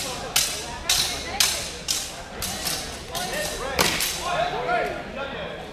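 Steel longswords clashing blade on blade in a rapid series of about nine sharp, ringing strikes, roughly two a second, during a fencing exchange. Voices call out in the later part.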